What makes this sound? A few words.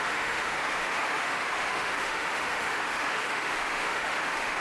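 applause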